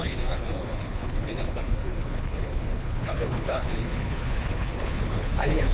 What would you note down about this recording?
Coffee shop on the roadside, Traffic Sound, Tourist, Sony PCM D50+ Soundman OKM II